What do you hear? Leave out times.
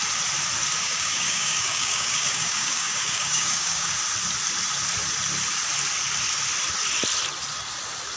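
Steady rushing background of running water. A few brief knocks and rustles of undergrowth being pushed through come over it.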